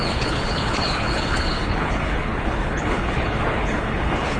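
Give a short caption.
Outdoor city-park ambience: a steady low hum of city traffic.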